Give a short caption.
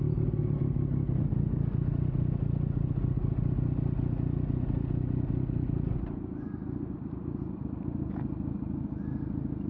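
2019 Yamaha MT-09's three-cylinder engine running through an Akrapovic carbon full-system exhaust with no dB killer, at low, steady revs as the bike rolls slowly.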